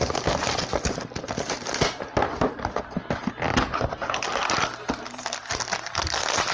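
Cardboard 2015 Panini Playbook football card boxes and a foil pack being handled on a table: irregular taps, knocks and clicks, with light crinkling.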